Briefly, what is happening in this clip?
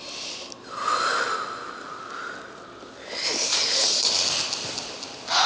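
A woman snorting and gasping in a run of short breathy bursts.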